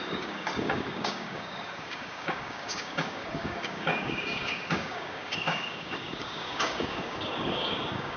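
Outdoor background noise with irregular sharp clicks and knocks throughout, and a few short high tones about three and a half seconds in and again near the end.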